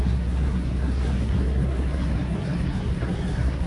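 Stearman biplane's radial engine running steadily at low power as the plane rolls along the runway.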